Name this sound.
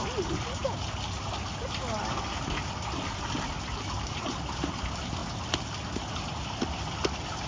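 pig hooves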